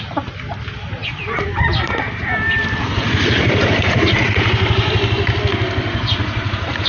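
A rooster crows once, a long call that starts a little before halfway through and rises, then falls away.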